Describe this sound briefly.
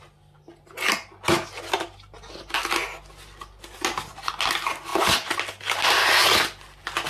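Packaging being handled and opened by hand: irregular rustling, crinkling and tearing of wrapping, in bursts with a few sharp clicks.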